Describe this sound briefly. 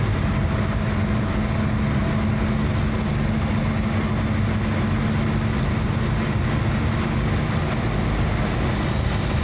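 Engine and road noise of a moving vehicle heard from inside its cabin.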